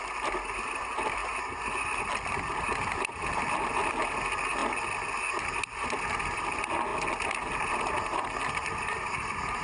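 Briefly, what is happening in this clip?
Mountain bike rolling fast down a rocky dirt singletrack: a steady rush of tyre and wind noise with constant rattling and many small knocks as the bike runs over loose stones.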